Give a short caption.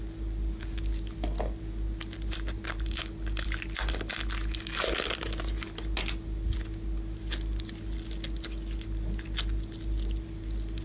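Glossy slime being stretched and squished by hand.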